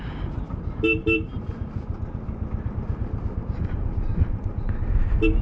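A vehicle horn gives two short toots about a second in and one more near the end, over the steady running of a Royal Enfield Classic 500's single-cylinder engine as the motorcycle rides along.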